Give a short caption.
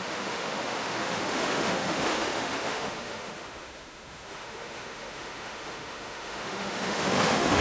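Ocean waves breaking on a beach.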